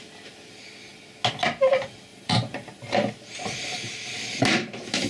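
Hard objects being handled on a wooden desk: a run of separate knocks and clicks, then a brief scrape of something slid across the wood, followed by a single loud knock near the end.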